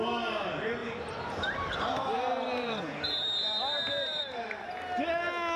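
Excited shouting and cheering from players and onlookers on an indoor basketball court as the game ends, with a few ball bounces. A high, steady whistle sounds for about a second a little past the middle.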